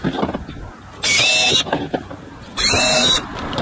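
Cordless drill running in short bursts with a steady whine, boring the filter-stem holes through a black plastic bucket lid with a 15/32-inch bit. Light plastic knocks and rattles come between the bursts.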